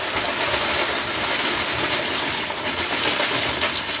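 Gas stove burner running with a steady hiss over a fluttering low rumble.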